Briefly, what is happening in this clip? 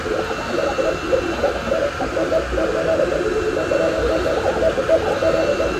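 Two Trees Sapphire Plus CoreXY 3D printer printing at 130 mm/s: its stepper motors whine in short tones that change pitch rapidly with each print move, over a steady fan hiss.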